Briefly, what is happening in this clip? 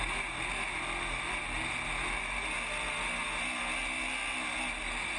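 Dirt-track race car's engine running hard at racing speed, heard from inside the cockpit. Its pitch rises and falls again and again as the throttle is worked around the track, over a steady rushing noise.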